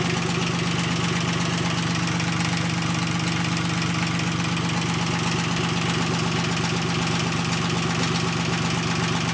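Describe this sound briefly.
Yanmar 3T72HA three-cylinder diesel tractor engine running steadily near its lowest governed speed.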